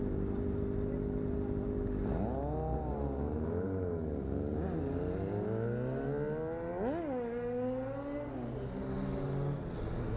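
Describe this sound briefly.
Motorcycle engines run steadily at a stop.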